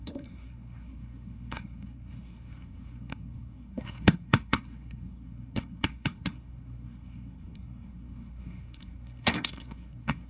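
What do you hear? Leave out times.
Irregular sharp clicks and taps of plastic fidget toys being handled and set down on a paper board, some coming in quick clusters, over a steady low hum.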